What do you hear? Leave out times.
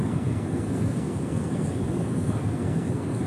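Steady cabin noise of an airliner in flight: a constant low rush of engines and airflow through the fuselage, with no change in level.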